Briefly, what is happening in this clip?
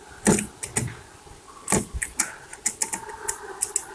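Eurasian jay pecking at seeds in a wooden feeder tray: irregular sharp taps and clicks of bill on seed and wood.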